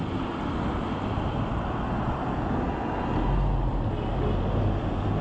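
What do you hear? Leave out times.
Road traffic heard from a moving bicycle.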